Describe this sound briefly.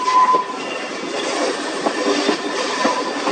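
Railway carriage running along the line, heard from an open window: a steady rumble and rattle of wheels on track, with several brief high wheel squeals as the train rounds a curve.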